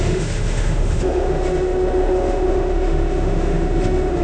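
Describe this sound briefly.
Skid steer forestry mulcher running under load, heard from inside the cab.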